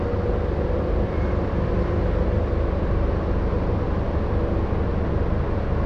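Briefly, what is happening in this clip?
Steady city traffic ambience.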